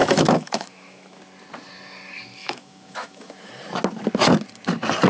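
Hands handling a plastic action figure and its pieces: scattered clicks, taps and short rustles, a cluster about half a second in, a sharp single click near the middle and a busier run of them in the last couple of seconds, over a faint steady hum.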